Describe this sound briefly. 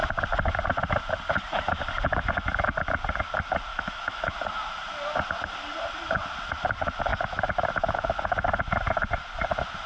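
Waterfall with rushing, splashing water, loudest in two long stretches, with irregular low rumbling gusts beneath.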